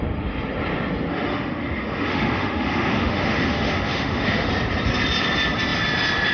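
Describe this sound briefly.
Bombardier Challenger 350 business jet's twin turbofan engines on landing approach, passing low overhead.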